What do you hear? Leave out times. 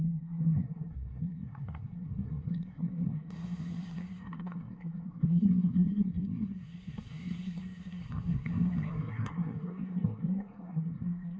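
Deep, muffled underwater rumble picked up by a dive camera, with a few bursts of scuba regulator breathing and exhaust bubbles.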